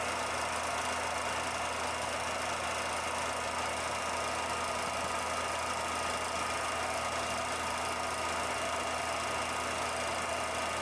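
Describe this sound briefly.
A 16mm film projector running: a steady mechanical whir and light clatter with a constant hum and hiss, unchanging throughout.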